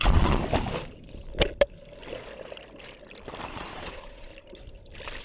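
A loud splash as the camera plunges into the water, then churning, bubbling water heard from under the surface, swelling twice. Two sharp knocks come about one and a half seconds in.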